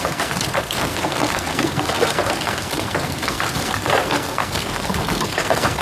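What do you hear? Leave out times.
Large hailstones, about golf-ball size, pelting pavement and parked cars along with rain: a dense, steady crackle of countless impacts.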